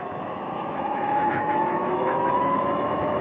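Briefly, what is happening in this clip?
Sur-Ron X electric dirt bike's motor whining under way.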